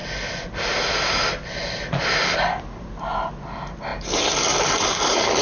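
Airy breath and mouth sounds of a person eating: a series of short, noisy puffs of air, the loudest and longest lasting over a second a little past the middle, with another short one at the end.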